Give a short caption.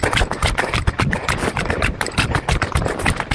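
Footsteps hurrying along a dry sandy trail strewn with leaf litter, a quick, unbroken run of crunches and rustles.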